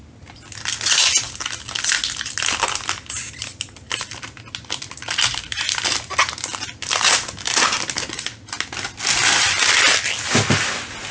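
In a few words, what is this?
card pack wrapper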